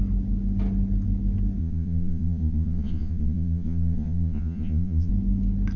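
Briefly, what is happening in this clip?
A steady low hum, with a few faint, brief rustles and taps.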